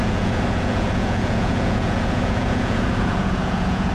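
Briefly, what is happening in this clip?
Steady, low mechanical drone, like running machinery.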